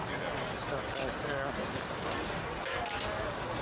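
Background chatter of voices, with a few sharp clatters of aluminium foil pans and steel chafing dishes being handled, the loudest pair about three seconds in.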